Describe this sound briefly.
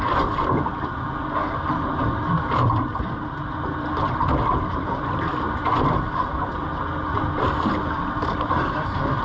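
Steady boat noise at sea: a low motor hum with wind on the microphone, broken by a few brief knocks.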